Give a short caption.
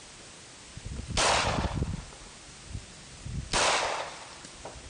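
A 9mm Glock pistol firing single shots, each a sharp crack with a short ringing tail.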